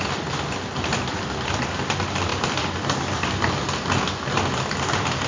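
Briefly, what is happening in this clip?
Steady rain, with many drops pattering and tapping close by.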